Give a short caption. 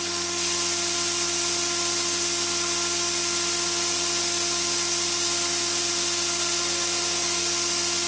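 ALZRC Devil 420 Fast electric RC helicopter spooling up on the ground on its third governor setting.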